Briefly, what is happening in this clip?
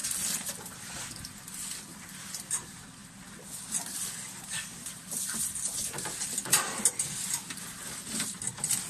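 Outdoor noise aboard a small open boat on choppy water.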